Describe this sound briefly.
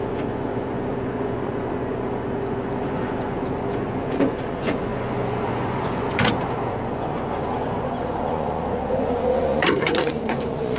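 Heavy-duty tow truck's diesel engine idling steadily, with scattered sharp metallic clanks and clicks of tow gear being handled at the underlift.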